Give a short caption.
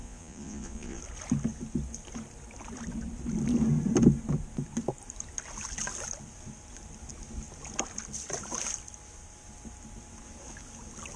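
A small rowing skiff worked through shallow water.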